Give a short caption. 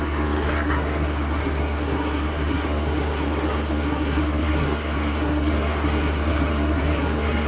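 A fire engine's motor running steadily at a constant speed while its pump feeds the hoses, a continuous low drone with a steady hum above it. People's voices talk over it on and off.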